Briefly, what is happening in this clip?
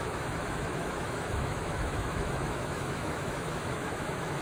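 Muddy storm runoff pouring over a small rocky waterfall into a pool: a steady, unbroken rush of water.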